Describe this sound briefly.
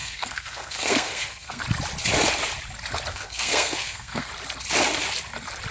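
Water being bailed out of a shallow muddy ditch with a plastic basin.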